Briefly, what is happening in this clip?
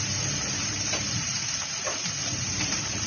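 Chopped onions sizzling in hot oil in a frying pan, a steady hiss broken by a few sharp knocks against the pan.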